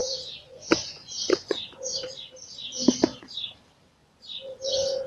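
Small birds chirping in quick, repeated high-pitched bursts, with a few sharp clicks in between.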